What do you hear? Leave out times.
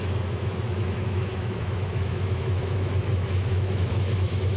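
Amtrak Pacific Surfliner passenger train passing.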